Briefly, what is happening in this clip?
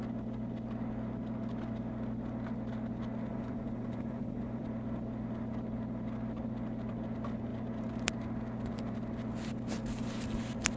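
HO-scale McKinley Explorer model train running past close by.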